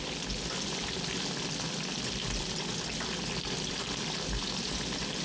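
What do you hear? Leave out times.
Breaded catfish and crappie fillets deep-frying in oil in a cast iron skillet: a steady sizzle dotted with small crackling pops.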